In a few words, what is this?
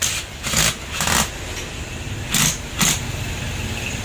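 plastic housing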